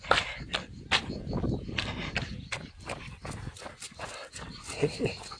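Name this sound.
footsteps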